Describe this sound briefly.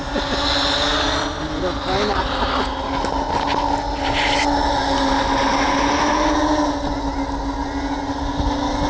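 Small radio-controlled quadcopter's motors and propellers humming steadily in flight.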